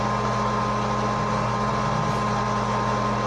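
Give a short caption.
Steady background hum with an even hiss and a faint high whine, unchanging throughout: the noise of a fan or appliance running in the room.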